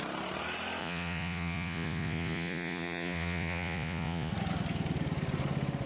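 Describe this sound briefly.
Riding lawn tractor engine running hard under load while pulling a car on a tow strap through snow.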